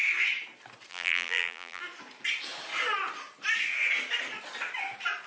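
Hearty laughter in about five loud bouts, each under a second long.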